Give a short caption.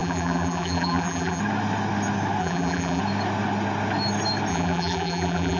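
Caterpillar D6R XL bulldozer's diesel engine running.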